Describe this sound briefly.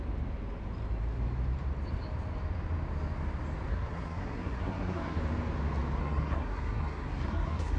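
Road traffic along a city street: a steady rumble of cars.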